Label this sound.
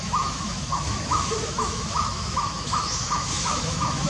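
bird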